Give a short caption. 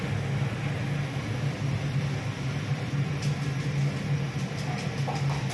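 Steady low mechanical drone of galley ventilation and machinery.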